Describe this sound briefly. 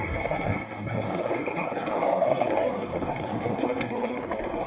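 Electric motor and gear whine of a scale RC rock crawler on the move, the pitch gliding up and down with the throttle, with scattered clicks and knocks from the tyres and chassis on the terrain.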